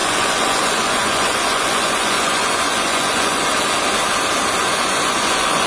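Electric hand drill running steadily while its bit bores a hole through a plastic pipe; the drill winds down near the end.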